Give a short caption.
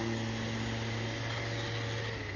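Festool Rotex RO 150 eccentric sander running steadily, sanding a clear plastic block with fine abrasive.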